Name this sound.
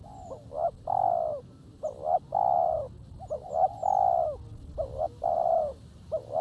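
dove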